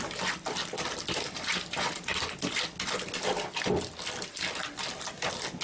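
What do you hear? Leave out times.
A hand whisk beating eggs into lumpy choux pastry dough in a bowl: irregular clicking and tapping of the wires against the bowl as the lumps are broken up.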